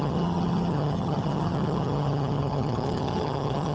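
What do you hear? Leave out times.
Old Ford tractor's engine running as it is driven.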